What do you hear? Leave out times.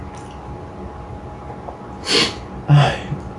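Close-miked sounds of a person eating creamy instant noodles.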